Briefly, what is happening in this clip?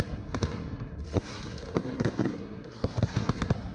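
Aerial fireworks: shells launching and bursting in rapid, overlapping bangs with crackle between them.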